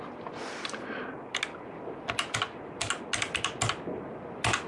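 Plastic keys of a Canon TX-1210E desktop calculator pressed in a quick series of about a dozen clicks as a number is keyed in and multiplied, with one louder key press near the end. A brief pen stroke on paper comes just before, about a second in.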